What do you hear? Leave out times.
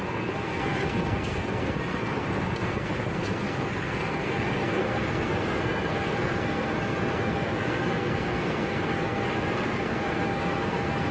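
Diesel-electric locomotive of the CC206 class running with a steady drone.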